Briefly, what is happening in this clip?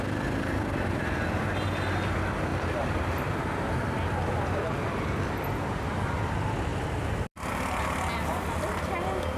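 Busy street ambience.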